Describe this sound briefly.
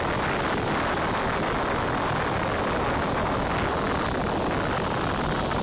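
Cabin noise of a Cessna 172 in flight: the piston engine and propeller running steadily under rushing airflow, loud and unchanging.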